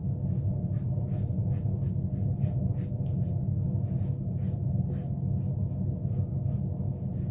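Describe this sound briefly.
Makeup sponge dabbing concealer and foundation onto the skin of the face.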